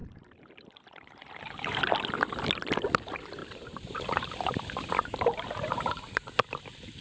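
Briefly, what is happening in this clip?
Underwater sound of river water rushing and bubbling past a camera held below the surface, full of crackling clicks, as a canoe paddle strokes through the water nearby.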